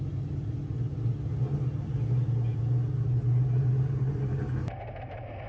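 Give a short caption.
Dirt modified race car engines running, heard across a few cut-together shots.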